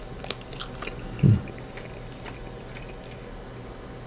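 A person faintly chewing a bite of hamburger. There is a small click about half a second in and a short hummed "mm" about one and a half seconds in.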